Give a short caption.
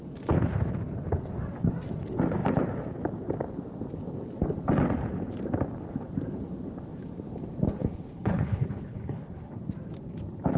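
Aerial fireworks shells bursting in the sky.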